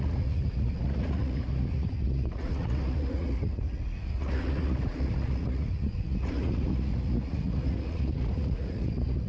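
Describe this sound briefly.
Wind buffeting an action camera's microphone during a fast mountain-bike descent, mixed with the bike's tyres rolling over dirt and gravel. It is a loud, steady rush that dips briefly a couple of times.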